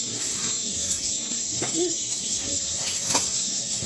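Steady background chorus of insects, an even high hiss, with a few short sharp knocks as people move on the trampoline.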